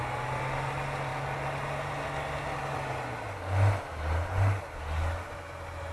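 Car engine running steadily. About three seconds in its pitch drops and it surges four times in quick succession, as it works against a tow line to get a car out of deep snow.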